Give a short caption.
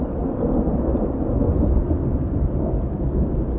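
Thunder with the bass boosted.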